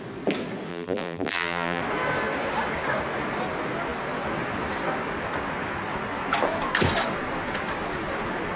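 Steady outdoor street ambience, broken by a few sharp knocks about a half and one and a half seconds in and a pair of louder knocks around seven seconds, in the manner of a glass entrance door opening and swinging shut.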